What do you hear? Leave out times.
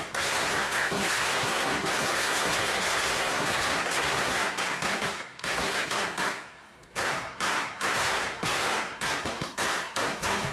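A string of firecrackers going off on the ground: one sharp bang.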